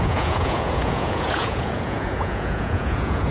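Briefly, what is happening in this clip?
Shallow ocean surf washing and sloshing around someone wading thigh-deep, with wind buffeting the phone's microphone in a fluctuating low rumble.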